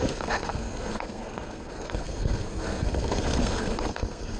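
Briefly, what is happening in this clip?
Mountain bike descending a dirt singletrack: the tyres roll over the loose trail with a low rumble, and the bike rattles with irregular sharp clicks and knocks as it takes the bumps.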